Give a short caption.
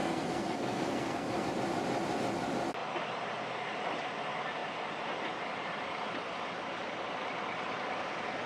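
Class 45 'Peak' diesel-electric locomotive and its train moving along the track.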